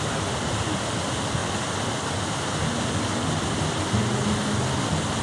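Whitewater cascade of a mountain creek tumbling over boulders: a steady rush of water.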